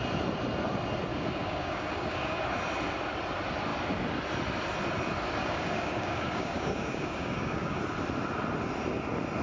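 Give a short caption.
Boeing 787-9's GE GEnx turbofan engines running on the runway with a steady roar.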